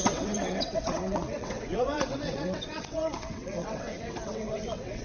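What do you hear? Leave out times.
A rally on a frontón court.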